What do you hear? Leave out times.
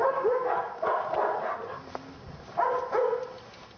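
Lab mix dog barking in four bouts of quick, repeated barks, with short pauses between the bouts.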